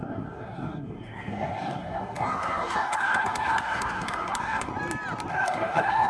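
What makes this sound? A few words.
crowd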